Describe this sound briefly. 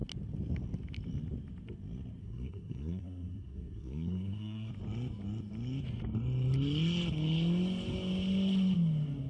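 Off-road buggy engine revving hard.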